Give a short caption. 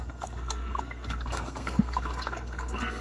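Water and powdered drink mix sloshing inside a foil ration pouch as it is worked by hand to mix it, the foil crinkling with many small crackles.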